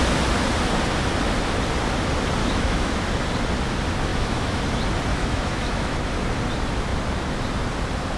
Linford Manor Park, Great Linford, Milton Keynes, UK - Windy day
Tascam DR05 placed on a bench, upwards towards the tall trees by the lake. Very windy day (dead kitten). At the end you can hear a plane approaching Luton.